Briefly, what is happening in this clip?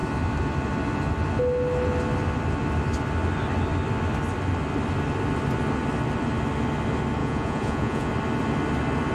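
Airliner cabin noise from a passenger seat: the steady drone of the jet engines and rushing air.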